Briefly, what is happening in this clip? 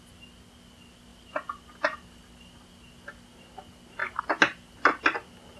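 Small plastic clicks and taps as the red plastic missiles are pressed back onto the G.I. Joe Cobra Stinger toy's missile turret.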